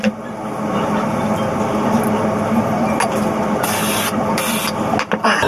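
Hair crimper being handled and clamped on hair: a few sharp clicks near the start, one a little past the middle and a cluster near the end, with two short hisses about three and a half seconds in, over a low steady hum.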